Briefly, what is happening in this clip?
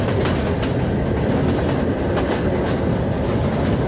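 Passenger train running: the steady rumble and rattle of its carriages and wheels on the track, with light clicks from the rail joints.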